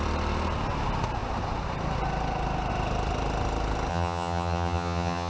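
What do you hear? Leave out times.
270cc four-stroke kart engine running hard, heard from the driver's seat.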